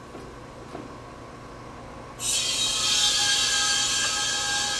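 Air-conditioner condensing unit running with a steady low hum; about two and a half seconds in a cylinder valve is opened and a loud hiss with a whistling tone starts suddenly and holds. It is liquid R-410A refrigerant rushing from the unit's liquid line into an evacuated recovery cylinder, driven by the running system compressor.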